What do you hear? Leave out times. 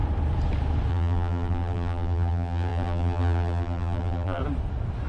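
A vehicle travelling along a street, heard as a steady low rumble with a single motor whine on top.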